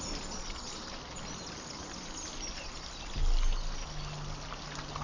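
Backyard water fountain splashing steadily, with faint bird chirps. About three seconds in, a low steady hum joins it.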